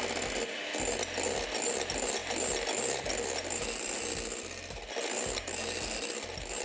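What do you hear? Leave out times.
Electric hand mixer running, its wire beaters whipping egg whites in a glass bowl.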